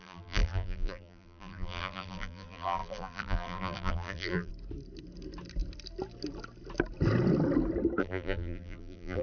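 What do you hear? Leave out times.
Underwater sound on a camera held below the surface: water swishing and gurgling around it, with many scattered sharp clicks and knocks.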